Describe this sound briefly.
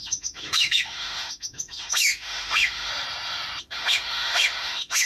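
Young pet parrots, a cockatiel and a red-rumped parrot, chirping in a cage in quick, repeated short calls.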